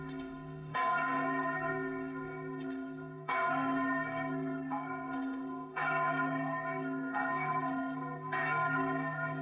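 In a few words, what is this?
church bell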